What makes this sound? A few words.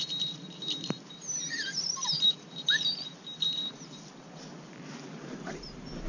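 bell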